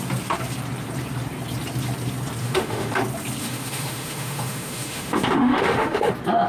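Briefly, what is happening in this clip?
Tap water running into a stainless-steel kitchen sink while kitchenware is washed, with scattered knocks and clatters of dishes and utensils.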